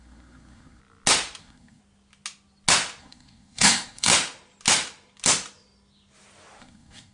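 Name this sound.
BB pistol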